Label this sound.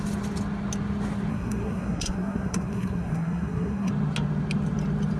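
ratchet wrench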